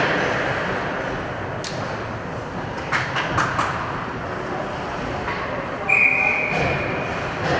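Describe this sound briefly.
Indoor ice rink ambience during a stoppage: a steady hall hum with scattered knocks and clacks of sticks and pucks.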